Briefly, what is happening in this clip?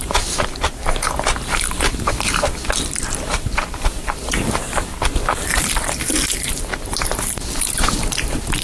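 Close-miked chewing and wet mouth sounds of someone eating mouthfuls of biryani rice and gravy by hand: a dense, irregular run of smacks and clicks.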